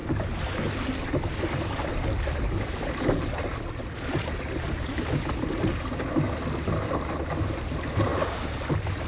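Wind buffeting the microphone over rough sea, with choppy waves slapping and splashing around a kayak in a steady rush of noise.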